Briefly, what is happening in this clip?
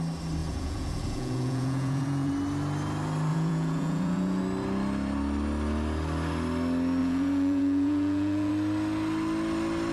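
Toyota Supra MK4's 2JZ twin-turbo straight-six running on a rolling-road dyno.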